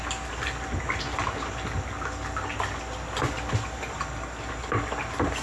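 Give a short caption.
A wooden stick stirring a liquid homemade aluminium-polish mixture in a plastic bucket: faint sloshing with irregular knocks of the stick against the bucket.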